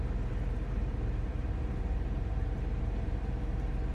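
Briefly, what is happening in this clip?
Engine and road noise heard from inside a moving vehicle: a steady rumble with a faint whine that drifts slightly in pitch.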